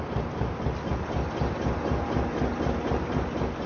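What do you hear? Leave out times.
Narrowboat's Petter McLaren B2 traditional diesel engine chugging steadily under way, an even fast beat.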